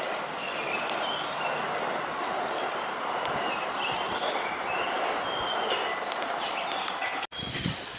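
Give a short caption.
Chorus of autumn crickets chirping.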